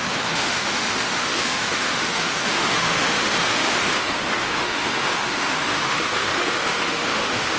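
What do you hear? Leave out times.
Steady hissing din of electric toy trains running on metal track.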